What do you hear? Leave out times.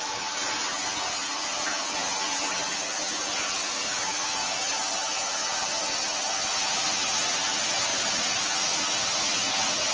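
Shower running.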